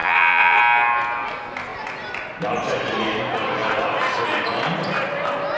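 Gym scoreboard horn sounding once, a loud steady buzz of under a second that rings on in the hall, signalling a substitution. Indistinct voices of people in the gym follow.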